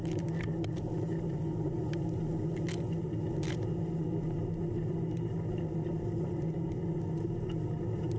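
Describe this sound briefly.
Fiat 180-90 tractor's six-cylinder diesel engine running steadily under load while pulling a Vogel & Noot reversible plough.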